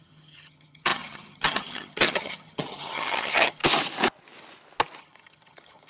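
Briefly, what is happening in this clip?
Snowboard scraping and slapping across icy, packed snow, in several loud bursts.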